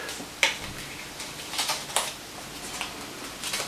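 A folded 10-euro banknote crinkling as fingers pinch and crease it, with several short, faint paper crackles.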